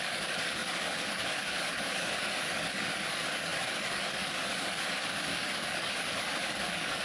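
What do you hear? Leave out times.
Small waterfall cascading down stepped rocks: a steady, even rush of falling water.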